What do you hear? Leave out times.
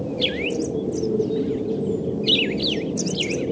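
Small birds chirping.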